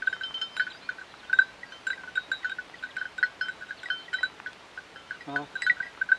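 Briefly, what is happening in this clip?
A small bell on a hunting dog's collar tinkling on and off as the dog moves, one bright ringing note jangling in uneven bursts.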